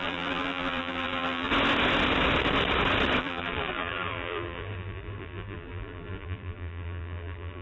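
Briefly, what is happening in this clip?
Onboard a supercharged nitromethane fuel altered drag car: the engine is very loud at speed.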